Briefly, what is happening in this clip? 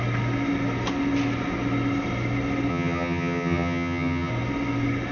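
Steady hum of an open refrigerated display case's cooling machinery: a constant low drone with a higher tone that comes and goes, and a few faint clicks.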